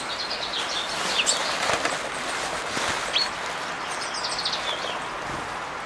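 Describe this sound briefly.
Woodland ambience.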